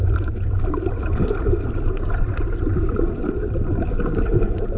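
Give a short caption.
Muffled water noise picked up by a camera held underwater.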